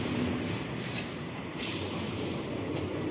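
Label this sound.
passenger train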